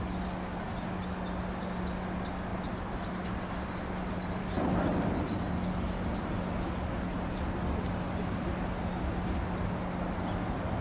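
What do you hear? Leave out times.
Outdoor ambience at the water's edge: a steady low hum under a wash of background noise, with small birds chirping repeatedly.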